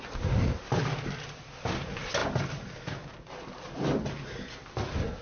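Footsteps and dull knocks and scrapes as a person squeezes through a narrow rock tunnel, shoulders bumping and brushing against the walls: a string of uneven thuds several times a second apart.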